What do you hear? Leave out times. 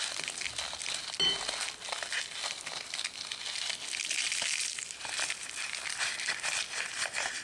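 Rubber balloon being snipped with scissors and peeled off its filling by hand: continuous crinkling and squishing of the rubber.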